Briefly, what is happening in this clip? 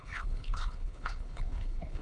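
Close-miked crunching of a mouthful of dry black sesame seeds being chewed, an irregular run of sharp crackles.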